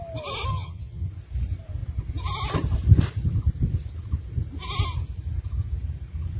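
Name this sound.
animal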